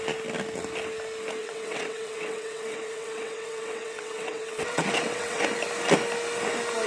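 Electric hand mixer running steadily, beating egg whites for boiled icing, its motor whining at one steady pitch while the beaters tick against the stainless steel bowl. About four and a half seconds in, the pitch steps slightly higher and the ticking grows louder and more frequent.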